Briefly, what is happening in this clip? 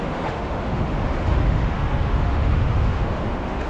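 Wind rumbling on the microphone over the wash of sea water around a kayak, with a few faint ticks.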